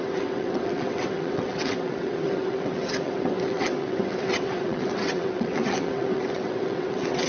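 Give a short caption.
A metal spatula scraping and tapping irregularly on the frozen steel pan of an ice cream roll machine as it spreads the ice cream mixture flat, over the machine's steady hum.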